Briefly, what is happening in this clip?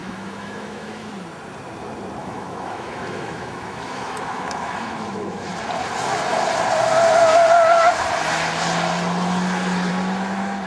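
Subaru Legacy wagon driven hard through a cone course: the engine drones steadily.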